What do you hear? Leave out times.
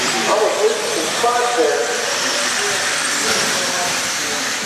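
Two-wheel-drive electric RC buggies with 17.5-turn brushless motors racing on an indoor dirt track: a steady high hiss and whine of motors and tyres.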